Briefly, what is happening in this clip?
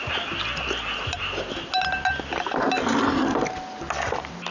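A steady chorus of frogs calling in the background.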